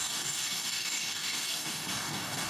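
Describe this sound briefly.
Freight train's autorack and tank cars rolling past, their wheels squealing in several high steady tones over rumble and clatter, as though the brakes are on all along the train.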